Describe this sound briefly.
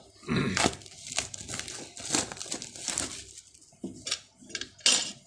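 Hands opening a cardboard action-camera box: irregular bursts of scraping, rustling and tearing at the packaging, with a few sharp knocks and clicks against the table.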